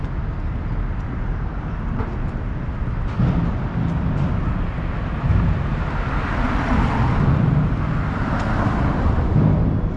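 City street traffic: a motor vehicle drives past, its noise building about three and a half seconds in and easing off near the end.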